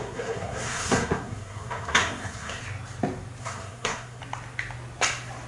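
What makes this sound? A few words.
handling noise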